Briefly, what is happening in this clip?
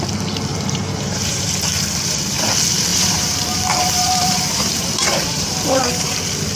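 Diced potatoes sizzling as they fry in an aluminium karahi over a wood fire, stirred with a metal spoon.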